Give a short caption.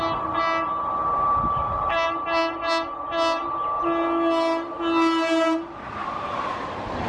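WAP-4 electric locomotive sounding its horn in a long series of short blasts as it approaches at speed.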